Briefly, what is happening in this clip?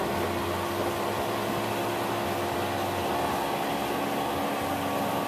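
Motorboat engine running steadily at speed while towing an inner tube, over the rush of water in the wake.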